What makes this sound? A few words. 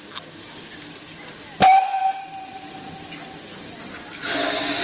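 steam locomotive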